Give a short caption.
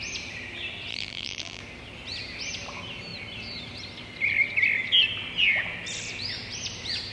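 Many small birds chirping and twittering at once, in rapid high chirps.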